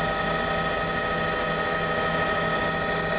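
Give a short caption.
Steady engine and rotor drone of a tour helicopter, heard from inside the cabin, with a constant hum of several fixed tones that does not change.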